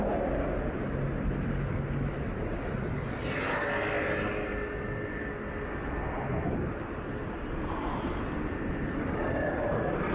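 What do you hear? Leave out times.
Road traffic on a city street: cars and taxis passing one after another, each swelling and fading over a steady low rumble.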